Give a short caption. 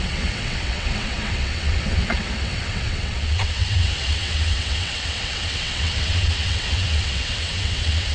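The roar of Dettifoss, a very large glacial-river waterfall: continuous rushing noise with a low rumble that rises and falls.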